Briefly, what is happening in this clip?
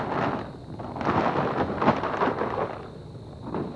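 Peat moss and composted cattle manure being tipped out of plastic bags onto dug soil: the bags rustle and the material slides out in irregular bursts.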